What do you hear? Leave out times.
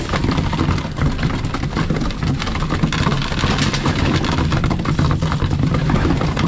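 Pigeons pecking feed off a wooden floor close by: a dense, continuous patter of quick taps.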